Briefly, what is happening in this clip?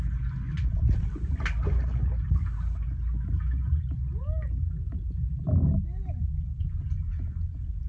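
Muffled underwater sound picked up by a submerged phone microphone: a steady low rumble of moving water.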